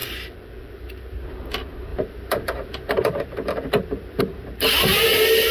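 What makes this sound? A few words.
power screwdriver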